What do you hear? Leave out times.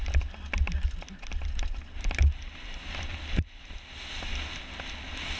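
Mountain bike riding down a loose dirt and gravel trail: wind buffeting the microphone in a constant low rumble, tyres hissing and crunching over the gravel, and scattered sharp knocks and rattles as the bike hits stones.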